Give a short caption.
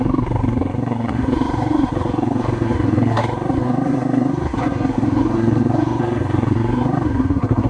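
Yamaha TT-R230 dirt bike's single-cylinder four-stroke engine, heard from the rider's helmet camera.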